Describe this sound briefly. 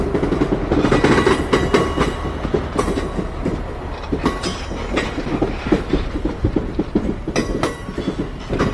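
Bogie hopper wagons rolling slowly past, their wheels knocking and clicking over rail joints with a steady low rumble underneath.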